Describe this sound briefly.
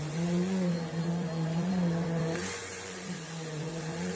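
Bissell PowerForce Helix Turbo upright vacuum running steadily over dusty carpet scattered with crushed dry noodles, its motor hum wavering up and down in pitch as the head is pushed back and forth.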